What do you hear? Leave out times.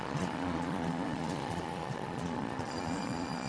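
Siemens S70 electric streetcar moving along the rails: a steady rumble of the car and its wheels.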